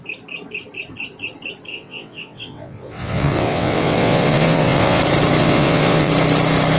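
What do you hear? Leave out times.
Sewing machine running steadily while stitching free-motion embroidery on hooped cloth.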